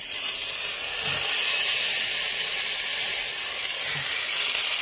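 Raw tongues sizzling in a hot cast-iron kazan with frying onion and carrot rounds. The sizzle steps up as they go in, at the start and again about a second in, then holds steady.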